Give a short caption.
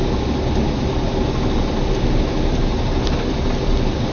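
Steady drone of a semi truck's diesel engine and tyres on a snow-covered highway, heard from inside the cab.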